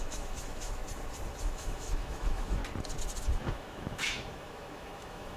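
Soft scratchy rubbing of a cleaning wipe on the metal reballing stencil, in short strokes with pauses, with one clearer swish about four seconds in.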